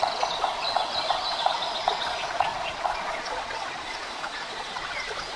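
Running water of a forest stream with small birds chirping over it.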